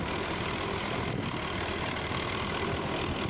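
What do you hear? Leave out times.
Sonalika 60 tractor engine running steadily under load as it pulls a pipeline trencher through hard, dry soil, mixed with the churn of the digging machine.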